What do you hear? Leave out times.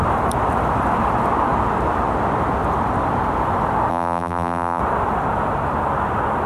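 Steady wind noise on the microphone over outdoor ambience.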